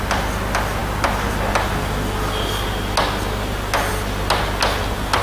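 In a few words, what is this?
clicks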